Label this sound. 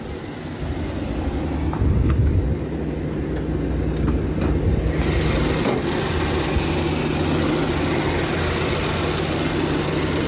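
car engine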